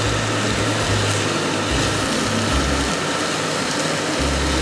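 Diced pumpkin, mushrooms, bacon and onion frying in olive oil in a pan, a steady sizzle as they are stirred with a spatula.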